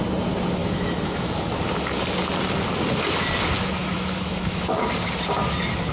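Monighan 9-W walking dragline at work: its bucket dumps a load of rock and dirt that rattles down onto the pile, over a steady low machinery hum. The bucket and its chain rigging clank sharply a few times, around three seconds in and again near five seconds.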